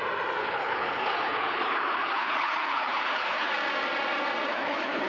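BAE Hawk jet trainer's single Adour turbofan engine running loudly as the jet makes a low pass with its gear down. The sound swells to its loudest about one and a half to two and a half seconds in, with a sweeping, phasing tone as the jet goes by, then eases slightly as it banks away.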